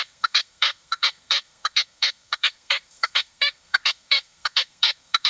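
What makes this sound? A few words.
partridge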